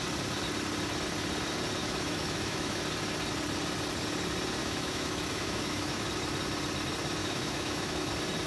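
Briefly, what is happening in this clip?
Pneumatic jackhammer (air breaker) fed by a compressor hose, hammering continuously into a reinforced-concrete floor slab.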